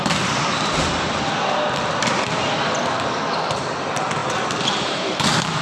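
Volleyballs being spiked and slapping off the court floor during a spiking warm-up in a large sports hall: repeated short sharp hits, with players' voices underneath.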